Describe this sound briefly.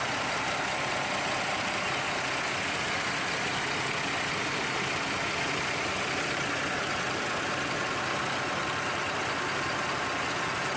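Heavy diesel truck engine idling steadily, a 2009 Volvo VNL300's Cummins ISX inline-six.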